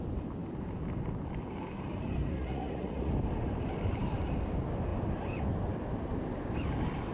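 Ocean surf washing against a rocky shore, with wind buffeting the microphone in a steady, heavy rumble.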